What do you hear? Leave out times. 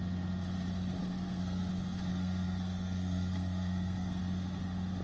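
Kubota DC70 rice combine harvester's diesel engine running steadily with a deep, even hum as it harvests.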